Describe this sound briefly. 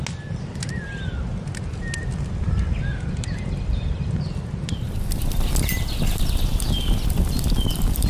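Wood campfire burning and crackling.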